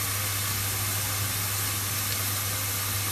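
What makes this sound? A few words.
frying onions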